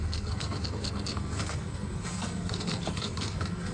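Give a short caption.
A pen scratching on paper in quick, irregular short strokes as figures are written down, over a steady low hum.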